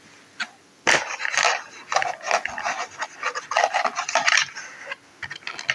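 A hand rummaging in a moulded plastic headphone box tray: a sharp knock about a second in, then irregular scraping and clicking of plastic.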